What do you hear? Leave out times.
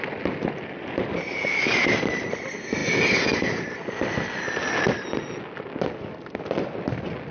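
Fireworks going off all around: a constant stream of sharp bangs and cracks.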